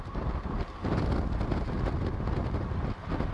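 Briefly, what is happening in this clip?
Wind buffeting the microphone of a moving car, over road and engine noise.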